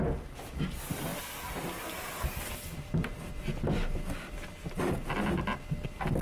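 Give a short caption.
Shelf unit's top panel being shifted and pressed down onto the cubby: panel rubbing and scraping across the edges, with several knocks as it settles onto the pegs and into the back-panel groove.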